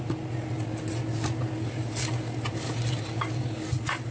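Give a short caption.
Kitchen knife cutting through a firm chayote on a wooden cutting board: irregular sharp cuts and knocks of the blade against the board, over a steady low hum. The chayote seems hard, perhaps an old one.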